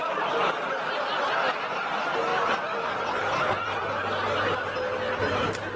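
Studio audience laughing, one long laugh that dies away near the end.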